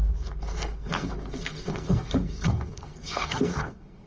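Paper instruction manual being leafed through and handled, a string of short, irregular rustles and flicks of pages that die down about three and a half seconds in.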